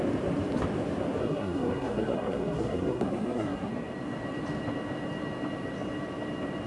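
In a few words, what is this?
escalator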